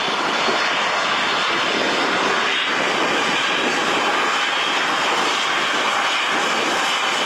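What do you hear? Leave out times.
Boeing 747-400F freighter taxiing close by: its four jet engines at taxi thrust give a steady high whine over a rushing roar.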